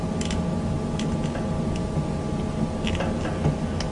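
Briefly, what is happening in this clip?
Scattered light clicks and taps of a plastic water trap and tubing being handled and fitted.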